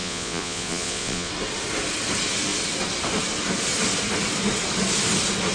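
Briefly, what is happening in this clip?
Narrow-gauge steam tank locomotive pulling its coaches, steam hissing from around its cylinders, growing steadily louder as it approaches.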